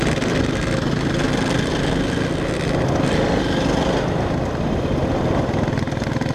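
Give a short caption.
KTM dirt bike engine running steadily under way, heard from the rider's own bike.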